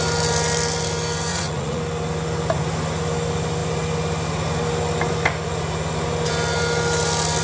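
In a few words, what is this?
jointer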